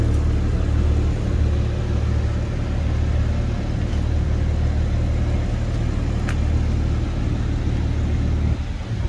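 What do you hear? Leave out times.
Steady low rumble of a car engine idling.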